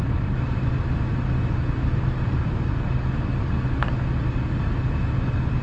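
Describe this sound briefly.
Fire engines running at a fire scene, a steady low engine hum with a faint high whine over a wash of noise.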